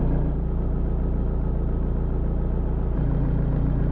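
Steady low engine and road drone heard inside the cabin of a 2005 Saab estate car driving slowly, the engine turning at about 1,200 rpm.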